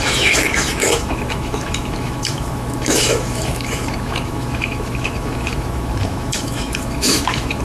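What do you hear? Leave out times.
Close-up eating sounds: a person chewing and biting mouthfuls of army-stew noodles.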